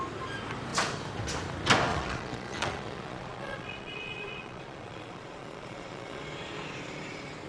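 Folding steel grille security gate and door lock being worked: four sharp metal clicks and clanks over about two seconds, the third the loudest, then a steady background hiss.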